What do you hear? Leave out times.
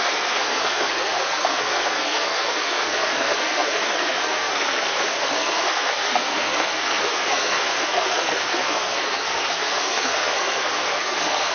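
A creek running: a steady, even rush of flowing water.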